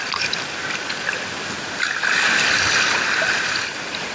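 Sea water lapping and splashing around a skin-on-frame kayak under way, with a sharp knock about two seconds in.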